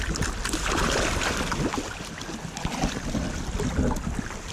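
Muddy water sloshing and splashing unevenly as someone wades through it, busiest in the first second or so.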